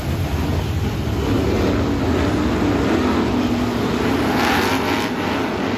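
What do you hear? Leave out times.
A pack of BriSCA F1 stock cars racing round a shale oval, their big V8 engines running hard together.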